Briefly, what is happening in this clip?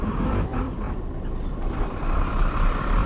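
City street traffic: vehicle engines and tyres passing close by, over a constant low rumble that swells and eases as vehicles go past.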